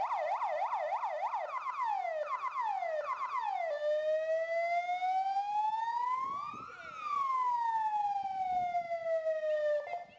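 Fire engine siren sounding loudly. It starts with a fast up-and-down yelp, about four cycles a second, which slows into wider sweeps. Then comes one long wail that rises and falls, peaking about six and a half seconds in.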